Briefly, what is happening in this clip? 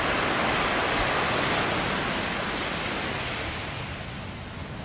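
Surf.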